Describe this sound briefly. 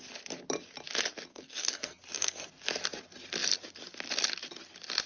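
Hands squeezing and folding thick slime make a dense run of loud crackling, popping clicks.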